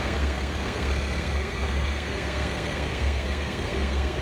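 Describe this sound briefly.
Column of Type 10 main battle tanks driving past at parade speed, with a steady, deep engine rumble and the noise of their running gear.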